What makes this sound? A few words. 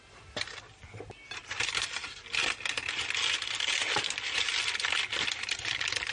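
paper wrapping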